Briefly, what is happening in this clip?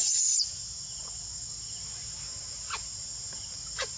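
Baby macaque crying with short, arching coo calls.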